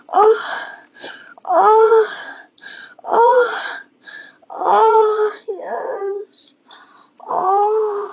Sound effects > Human sounds and actions
Fast sex recorded by my wife. Had a lot of fun!